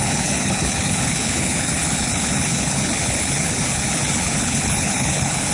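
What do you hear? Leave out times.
Steady, even noise of airport surroundings with a faint constant tone in it; nothing stands out.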